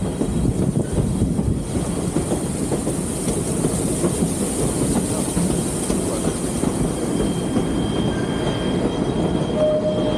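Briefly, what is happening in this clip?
Narrow-gauge White Pass & Yukon Route passenger train rolling along the track, heard from on the car: a steady rumble of steel wheels on rail with sharp clicks at the rail joints.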